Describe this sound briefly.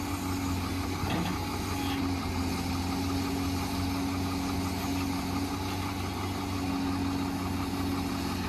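Heavy diesel engine of earthmoving machinery running steadily, its note shifting slightly now and then, with three short sharp knocks spread through.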